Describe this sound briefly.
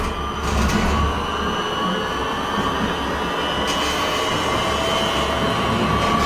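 Tram running, heard from inside the passenger saloon.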